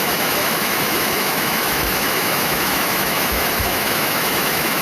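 Heavy rain falling in a steady hiss, with water streaming off a roof; a few soft low thumps about two and three and a half seconds in.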